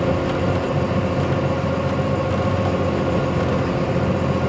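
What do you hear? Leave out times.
An engine running steadily at one constant speed, a continuous hum that never changes.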